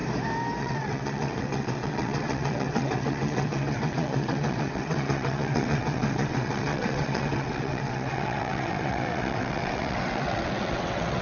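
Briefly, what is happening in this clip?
Rice combine harvester's diesel engine and threshing gear running steadily as it cuts and threshes rice, a continuous mechanical hum.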